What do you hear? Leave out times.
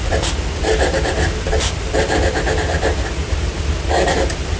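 Fine nib of a Waterman Allure Deluxe fountain pen writing on Rhodia pad paper. It gives a soft scratch with each stroke, in short runs as letters and words are formed, with brief pauses and light ticks between. The nib has light feedback but is not scratchy.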